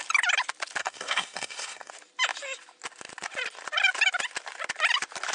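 Packing tape being peeled and ripped off a cardboard parcel, giving several short squealing rips, amid the crinkling and rustling of black plastic bag wrapping and cardboard.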